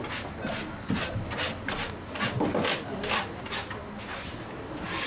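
ATM dusting brush swept in short strokes over the cash machine's fascia: irregular rough swishes about twice a second, with a couple of sharper knocks, one about a third of half a second in and one around two and a half seconds in.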